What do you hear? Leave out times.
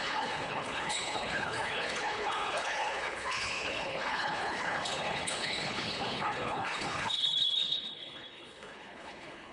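Voices of spectators and players calling out across an echoing school gym during a basketball game, with a basketball bouncing on the court.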